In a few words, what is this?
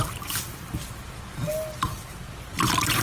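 wet sponge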